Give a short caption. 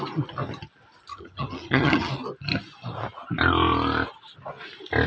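Pigs grunting in short, irregular bursts.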